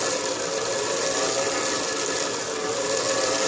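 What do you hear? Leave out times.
Small motor-driven cutter spindle running and cutting the leaves of a seven-leaf clock pinion, a steady mechanical whir with wavering tones that grows louder in stretches as the cutter works.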